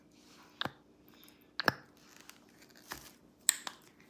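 A plastic squeeze bottle of pouring paint and a plastic cup being handled: about half a dozen short, sharp clicks and crinkles, roughly a second apart.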